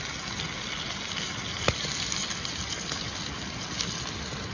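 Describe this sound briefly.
Chicken and sausages sizzling in a frying pan over a campfire. A steady frying hiss starts as the meat goes into the hot pan and grows a little louder, with a few scattered pops.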